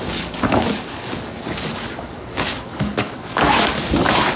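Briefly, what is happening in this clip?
Gloved hands handling and wiping a reusable shopping bag: its stiff sides rustle and rub in quick, irregular strokes, with a few louder crinkles and knocks as the bag is turned about.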